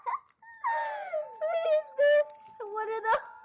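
Young girls squealing and giggling in high voices, with one long drawn-out squeal through the middle.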